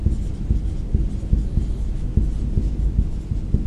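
Marker pen writing on a whiteboard: a quiet run of short, irregular strokes as a word is written out.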